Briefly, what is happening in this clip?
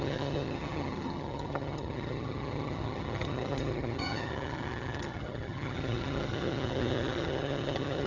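Motorcycle engine running as the bike is ridden slowly through loose beach sand, its engine speed rising and falling.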